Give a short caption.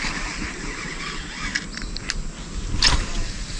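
A lure being cast with a Bullzen Tomahawk baitcasting reel and rod: sharp clicks from the reel and rod handling.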